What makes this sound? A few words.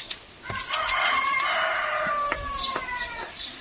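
rooster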